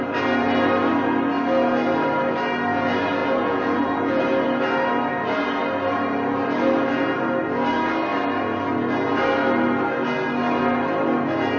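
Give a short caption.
Swinging church bells pealing.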